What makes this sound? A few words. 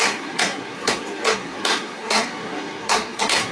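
pot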